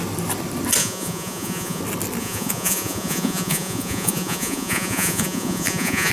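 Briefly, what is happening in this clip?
Small plastic scoop clicking and scraping against a plastic tray and dry cookie crusts.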